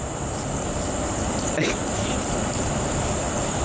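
Steady high-pitched chirring of crickets, with one short yip from a Siberian husky about two seconds in.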